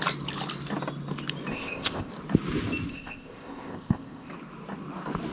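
Insects chirring in a high, steady, pulsing trill, with a few scattered light clicks and taps.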